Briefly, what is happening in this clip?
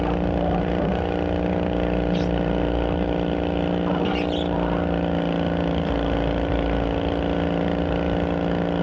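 Altered garden tractor engine running hard under load while pulling a weight sled.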